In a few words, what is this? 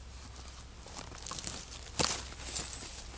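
footsteps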